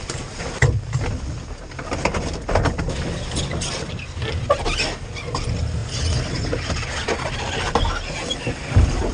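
Canoe carried overturned on the shoulders along a portage trail, jostling as it goes: a steady low rumble of movement with irregular knocks and rattles from the hull. The sharpest thumps come about a second in and near the end.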